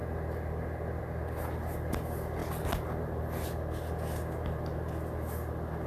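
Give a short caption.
Steady low hum of room background.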